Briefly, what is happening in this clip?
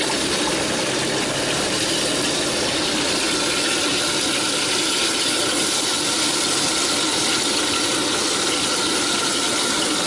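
Gas burner under a street-food wok running with a steady roar.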